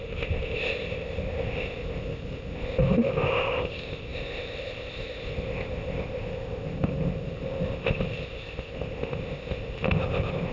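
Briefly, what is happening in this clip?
Sailing yacht's hull moving through choppy water: a steady rush of water along the hull, broken by several sharp thumps.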